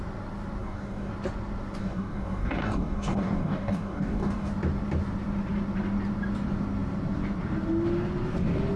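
Inside a 719 series electric train: a steady hum with several knocks and rattles, the loudest about three seconds in. About three-quarters of the way through, the traction motor tone starts and climbs steadily in pitch as the train picks up speed.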